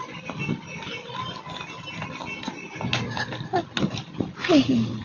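Stiff plastic panels of a collapsible food cover clicking and knocking as they are fitted into its round frame by hand. Two short voiced sounds falling in pitch come about three and a half and four and a half seconds in, the second the loudest.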